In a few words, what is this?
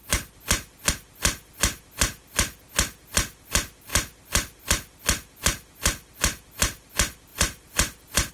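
clock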